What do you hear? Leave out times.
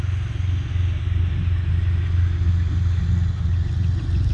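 An engine idling steadily.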